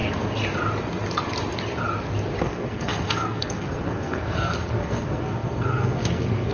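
Wet squelching and smacking of hands working thick masala paste into a whole raw chicken in a steel bowl. A short chirp repeats steadily about every second and a quarter over a low hum.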